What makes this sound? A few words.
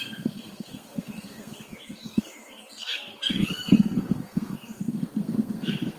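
bird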